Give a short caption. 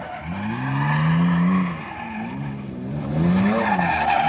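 BMW E36 with an M54B30 3.0-litre straight-six drifting: the engine revs climb and drop again and again with the throttle while the rear tyres squeal and skid across the asphalt.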